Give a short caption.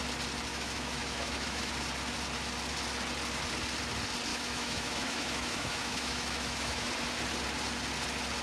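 Diesel engine of a Schwing Stetter SLM 4000 self-loading concrete mixer running steadily while its loading bucket is worked.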